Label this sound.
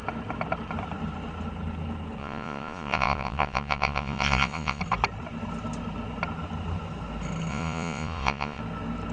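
boat engine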